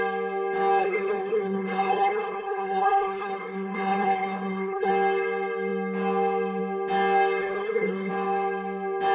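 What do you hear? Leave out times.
A swinging church bell, rung by an electric ringing machine, starting to ring. Its first strokes come unevenly and grow louder as the swing builds.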